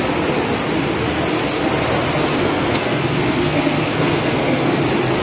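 Steady background noise of a busy open-sided hall, with a low hum that comes up about halfway through.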